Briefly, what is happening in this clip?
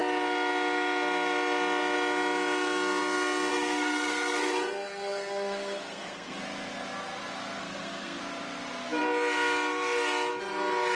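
Semi-truck air horns sound in two long, chord-like blasts.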